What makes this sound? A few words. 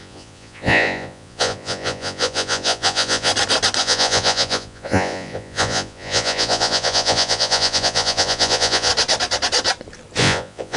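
file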